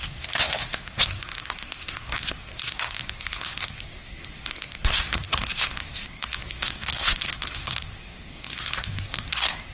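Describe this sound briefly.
Hands handling packaging: a cellophane sleeve and plastic wrappers crinkling, paper and cardboard rustling in irregular short strokes, with a few sharp taps.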